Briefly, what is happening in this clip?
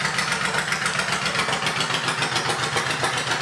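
A 2002 Honda VTX1800S's big V-twin, fitted with aftermarket pipes, is started: two brief bursts.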